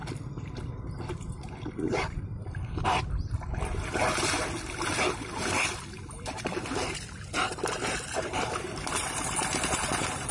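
Water splashing as a swimming Rottweiler paddles and thrashes beside a person wading in it; scattered at first, the splashing grows louder and more continuous about three and a half seconds in.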